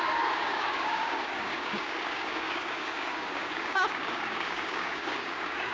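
Audience applauding, with one short cheer from a single voice about three and a half seconds in.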